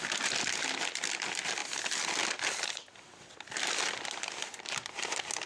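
Pink anti-static plastic bag crinkling and rustling as it is handled and pulled off a boxed instrument, with a brief silent pause about halfway through.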